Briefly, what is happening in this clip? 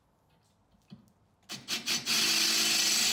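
Cordless drill boring into hard high-carbon steel angle iron clamped in a vise.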